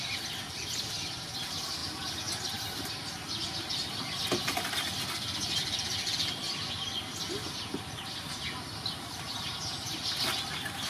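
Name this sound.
monkey handling food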